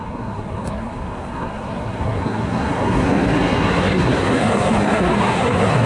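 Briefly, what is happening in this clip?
Stadler FLIRT electric multiple unit running past along the platform track.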